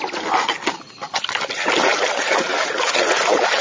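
Water sloshing and splashing as a hand swishes a plastic toy excavator around in a basin of muddy water; the splashing starts about one and a half seconds in, after a few light plastic knocks.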